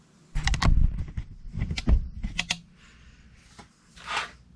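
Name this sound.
handling noise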